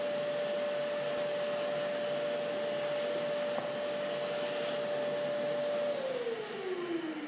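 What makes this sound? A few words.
dust extractor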